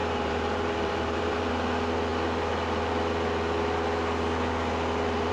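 Cessna 172's engine and propeller droning steadily at climb power, heard inside the cabin.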